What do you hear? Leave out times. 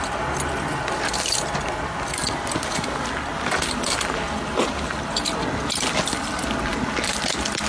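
Water dripping and splashing off a gill net as it is hauled hand over hand out of the water.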